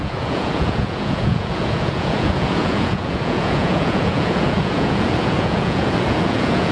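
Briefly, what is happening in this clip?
Heavy surf breaking on a rocky shore and washing over a rock ledge into a tide pool: a loud, steady rush of churning water.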